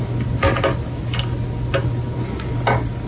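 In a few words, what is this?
screws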